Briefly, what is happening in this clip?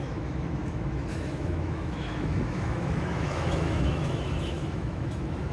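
Steady noise of road traffic running.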